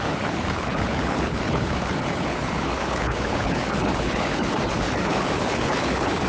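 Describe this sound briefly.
The Kyll river in flood, its floodwater rushing with a steady, even roar of water.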